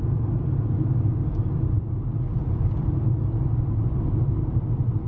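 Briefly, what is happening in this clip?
Steady low rumble of a moving car, engine and tyre noise heard from inside the cabin.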